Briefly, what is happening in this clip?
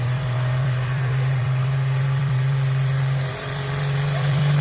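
Diesel pickup truck in a truck pull.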